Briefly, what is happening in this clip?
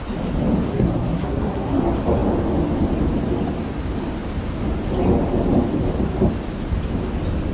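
Steady rain falling.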